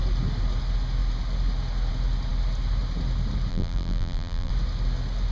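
Car engines idling at close range, a steady low hum that cuts off suddenly near the end.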